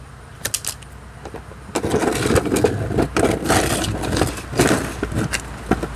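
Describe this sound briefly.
Handling noise on a phone's microphone.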